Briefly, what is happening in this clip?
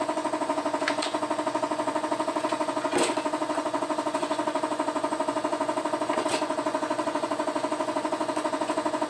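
A machine motor running steadily at one constant pitch throughout, with scattered clinks and brush scrubbing as a metal motorcycle engine cover is cleaned in a bucket of gasoline.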